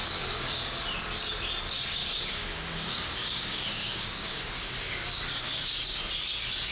Guangfu Rd., Central Dist., Taichung City - Bird shop
Bird shop, Traffic sound
Central District, Taichung City, Taiwan